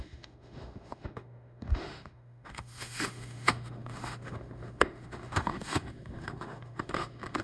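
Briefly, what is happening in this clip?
A Hot Wheels blister pack being opened by hand: plastic crinkling, cardboard tearing and many irregular clicks and snaps.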